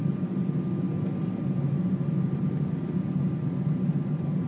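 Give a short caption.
Cabin noise inside a Boeing 777-200 airliner on final approach with flaps extended: a steady rush of airflow and engine noise.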